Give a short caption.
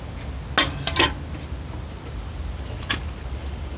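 A handful of light clicks and knocks of metal parts being handled.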